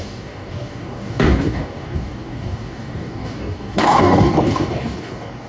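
A bowling ball lands on the wooden lane with a thud about a second in, then rolls. About three and a half seconds in it hits the pins, which scatter with a loud clattering crash, all over the general noise of a bowling alley.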